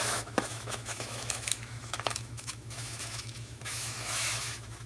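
Paper die-cut pieces and their clear plastic packaging handled and swept across a tabletop by hand: faint rustling and crinkling with a few light clicks, over a steady low hum.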